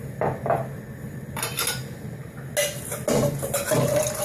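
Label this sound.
pouring water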